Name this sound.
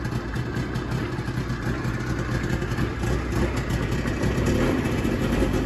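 snowmobile engine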